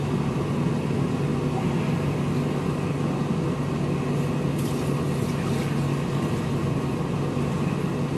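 A steady, even low mechanical hum, like a motor or fan running.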